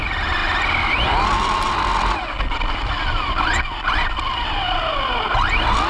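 Onboard sound of a fast RC car: its motor and drivetrain whine rising and falling in pitch again and again with the throttle, over heavy rumbling of tyres on loose dirt and gravel and wind buffeting the microphone.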